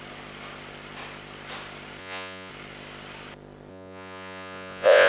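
Steady hiss and hum of an old film soundtrack. The hiss briefly drops out a little past the middle. A voice starts loudly near the end.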